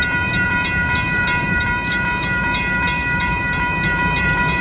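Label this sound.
train horn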